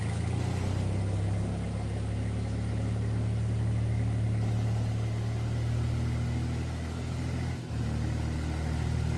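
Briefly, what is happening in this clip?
Swaraj 834 XM tractor's three-cylinder diesel engine running steadily under load as the tractor hauls a wooden leveller through a flooded, muddy paddy field on iron cage wheels. Its note shifts a little now and then.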